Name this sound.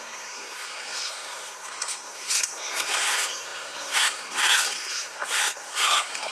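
RC car motor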